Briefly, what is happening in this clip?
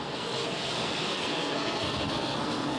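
Steady hiss of rain falling in a rain storm.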